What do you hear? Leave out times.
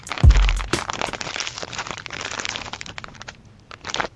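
Plastic zip-top freezer bag and cling film crinkling and crackling as hands press the air out around wrapped fish fillets.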